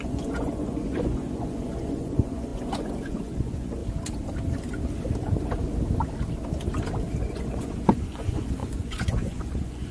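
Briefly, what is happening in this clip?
Steady low rumble aboard a fishing boat at sea.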